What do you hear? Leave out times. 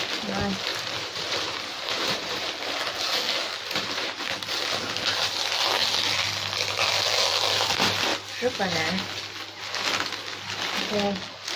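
Plastic courier bag and plastic packaging crinkling and rustling as they are pulled open and handled, in long uneven rustles that swell and fade. A faint steady low hum runs underneath.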